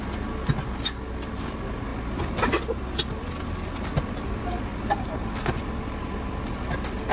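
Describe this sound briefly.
Kitchen clatter of pots, pans and dishes being handled, with frequent short knocks and clinks over a steady low rumble.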